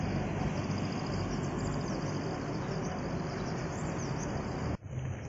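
Outdoor ambience of insects: a steady high-pitched insect drone with small chirps over it, above a broad rushing background noise. The sound cuts out for an instant twice, a moment in and again near the end, at edits.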